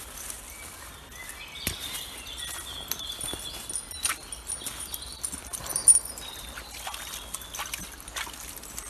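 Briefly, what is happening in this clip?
Footsteps on a muddy woodland path.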